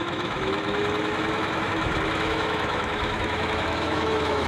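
Engine of a tracked armoured vehicle running at idle, with a steady whine that slowly rises in pitch.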